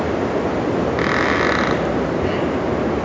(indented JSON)
{
  "title": "Neringos sav., Lithuania - Nida Forest at Night",
  "date": "2016-08-02 02:19:00",
  "description": "Recordist: Saso Puckovski. Calm night inside the forest, woodpeckers, nocturnal insects, wind. Recorded with ZOOM H2N Handy Recorder.",
  "latitude": "55.31",
  "longitude": "20.99",
  "altitude": "16",
  "timezone": "Europe/Vilnius"
}